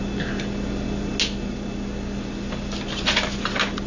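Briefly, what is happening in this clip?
A paper poster held by a magnet is taken down from a whiteboard: one sharp click.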